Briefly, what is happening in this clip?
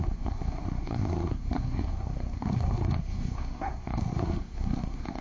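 Domestic cat purring steadily.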